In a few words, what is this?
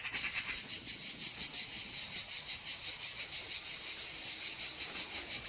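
insects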